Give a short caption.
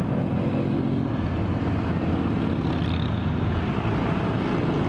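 Cruiser motorcycles riding past in a long procession: a steady, continuous mass of engine and exhaust noise.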